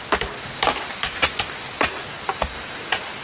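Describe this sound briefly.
Bamboo being chopped with a blade.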